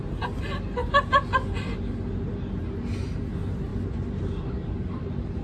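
Steady low rumble inside a moving public-transport cabin, with a short laugh about half a second in.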